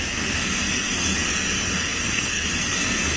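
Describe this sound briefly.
A car driving at road speed: a steady rush of wind and tyre noise, with a constant high hiss running through it.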